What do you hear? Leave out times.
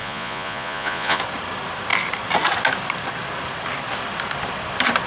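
Scattered, irregular small clicks and taps of needle-nose pliers working a copper wire against a thin plastic tub, bending the wire into a loop.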